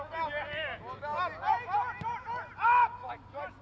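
Men's voices shouting and calling across an outdoor soccer field, with one loud call near the end.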